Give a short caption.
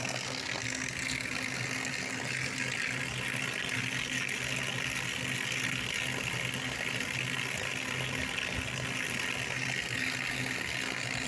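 Steady rain falling, with runoff water running over the ground.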